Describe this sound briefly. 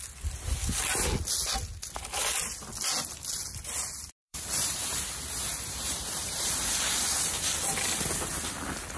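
Dry fallen leaves being raked across soil and scooped into a plastic bag: irregular scraping and crackling rustles, with the plastic bag crinkling as it is handled.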